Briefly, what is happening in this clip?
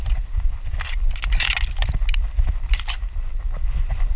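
Wind buffeting the microphone of a harness-mounted action camera, a steady low rumble, with long grass brushing and scraping against the camera housing in several short swishes as the dog pushes through it.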